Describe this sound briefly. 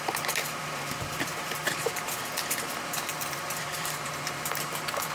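Scattered light clicks and taps of marble subway tiles and plastic tile spacers being handled and pressed into place on a wall, over a low steady hum.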